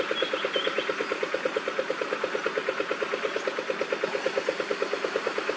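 A motor running steadily: an even pulsing hum at about ten beats a second. A faint high bird chirp comes in about half a second to half a second in.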